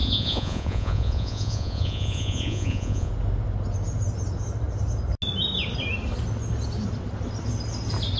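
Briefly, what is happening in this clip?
Birds calling in short, repeated chirping phrases.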